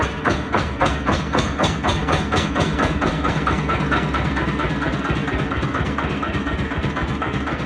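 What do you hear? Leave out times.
Freshly rebuilt 1936 Lister CS 5/1 single-cylinder diesel stationary engine running just after a hand-crank start, set at 600 rpm, with a steady, even beat of its firing strokes.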